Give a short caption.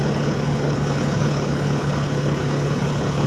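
A steady motor hum: one unchanging low tone with fainter higher tones above it, holding at the same level throughout.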